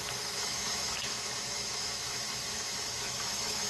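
KitchenAid stand mixer running steadily, its flat beater whipping butter and honey together in a stainless steel bowl. A couple of light clicks in the first second or so.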